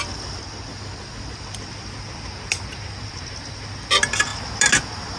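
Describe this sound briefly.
Steady high-pitched chorus of summer insects, with a few sharp clicks and knocks scattered through.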